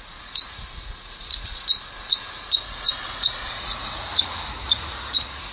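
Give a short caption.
Common kestrel calling.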